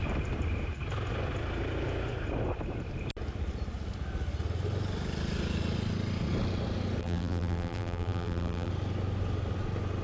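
Small motor scooter running steadily while being ridden, its engine hum mixed with road and wind noise. The sound cuts out for an instant about a third of the way through.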